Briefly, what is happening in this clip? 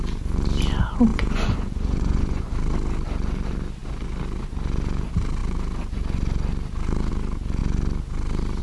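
A cat purring steadily, the low purr rising and falling in a regular rhythm.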